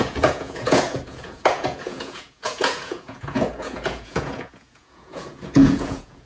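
Crinkling and rustling of the plastic inner bag in a family-size Cap'n Crunch's Christmas Crunch cereal box as a hand digs into it, in a run of quick crackles. A little over five seconds in comes one loud thump as the box is set down on the table, followed by a few lighter knocks.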